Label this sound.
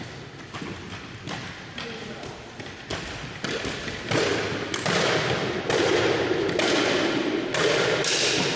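jumping stilts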